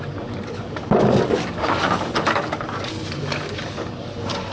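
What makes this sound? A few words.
velcro strip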